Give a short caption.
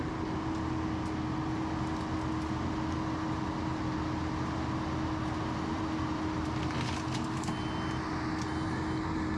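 Kubota SVL95-2s compact track loader's diesel engine running steadily under load with a constant whine, as it works a tree shear.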